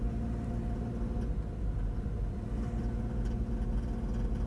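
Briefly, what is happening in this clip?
Inside the cabin, a 2005 Dodge Grand Caravan's 3.3-litre V6 running under load over steady low rumble, its pitch shifting several times. This is the knock or rattle under load that the owner is recording, which a Chrysler dealer put down to an engine-computer software issue.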